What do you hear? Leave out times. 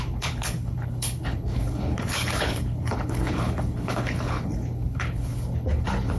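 A cat crunching and chewing freeze-dried minnows.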